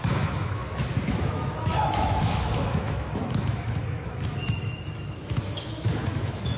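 Volleyball play in a large, echoing gym: sharp smacks of hands on the ball and ball bounces on the hardwood floor, with short high sneaker squeaks. The loudest smack comes about a quarter second in.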